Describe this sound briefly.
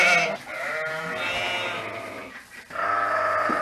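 Sheep bleating.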